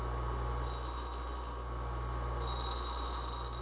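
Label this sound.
bench grinder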